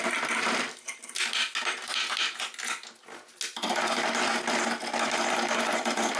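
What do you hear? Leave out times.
A hand file scraping along a wooden axe handle held in a vise, in quick back-and-forth strokes, with a few short pauses between bouts.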